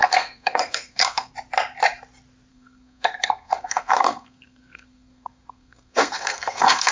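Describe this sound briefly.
Hard plastic parts of a Tesla Model 3 LED tail light being handled and pulled apart: scattered clicks, taps and scrapes.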